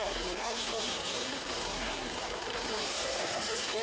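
Several voices talking and calling over one another, with a police vehicle's engine running underneath; the engine hum is strongest in the first second or so.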